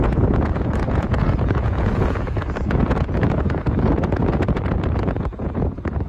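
Wind buffeting the microphone of a phone filming from a moving car, a loud, gusty rumble mixed with the car's road noise.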